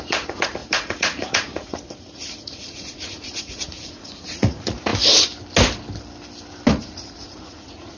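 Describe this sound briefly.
A plastic-capped seasoning shaker being handled and shaken over a pot: a quick run of light clicks and rattles.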